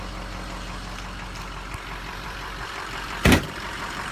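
Ford 6.0L Power Stroke turbo-diesel V8 idling steadily. About three and a half seconds in, a single loud thud of the pickup's door being shut.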